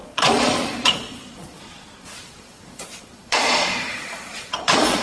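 Engagement lever of a wood chipper's twin-disc clutch being pushed and pulled through its travel: three sharp metallic clunks, about half a second in, around three and a half seconds and near the end, each ringing off briefly. The clutch is adjusted right to maximum engagement and is hard to push.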